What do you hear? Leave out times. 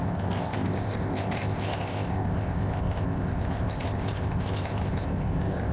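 Steady seaside ambience: wind rumbling on the microphone over small waves lapping at the water's edge, with faint ticks and splashes.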